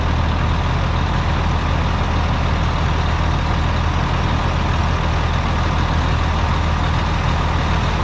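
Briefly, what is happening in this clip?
Heavy diesel engine idling steadily at an even speed.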